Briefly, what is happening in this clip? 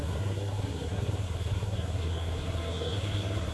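Diesel-electric locomotive GEA 4547 drawing closer with its engine running in a deep drone.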